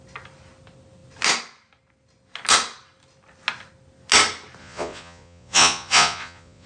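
A hammer strikes the bottom of an office chair's gas-lift cylinder at the hub of the aluminium five-star base, knocking the cylinder free of the base. There are about seven sharp, irregularly spaced blows, five of them loud.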